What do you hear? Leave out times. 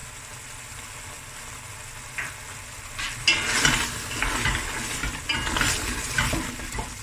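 A wooden spoon stirs beef bones and thick gravy in a metal pot, scraping and knocking against the pot over a sizzling simmer.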